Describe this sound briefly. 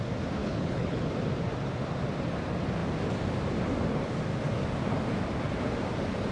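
Steady rushing jet roar of a pair of USAF Thunderbirds F-16 Fighting Falcons flying overhead in close formation.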